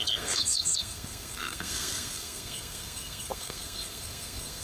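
Birds chirping: a quick cluster of short high chirps in the first second, then a few scattered calls, over a steady low rumble and a faint, evenly repeated high ticking.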